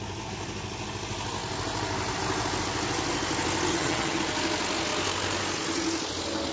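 Diesel engine of a wheeled farm tractor with a front loader driving past close by. The steady engine drone grows louder to a peak about three and a half seconds in, then eases slightly as the tractor moves away.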